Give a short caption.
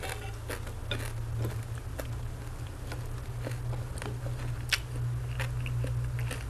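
Close-miked biting and chewing of pork cracklings, with many irregular sharp crunches, over a steady low hum.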